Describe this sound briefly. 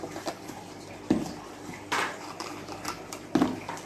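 Cardboard boxes, a small metal tin and a glass jar being opened and handled on a table: scattered clicks, rustles and light knocks.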